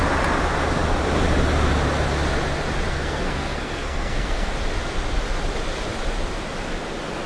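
Wind buffeting the microphone over the wash of surf, with a faint drone from jet skis and an inflatable patrol boat running out on the water.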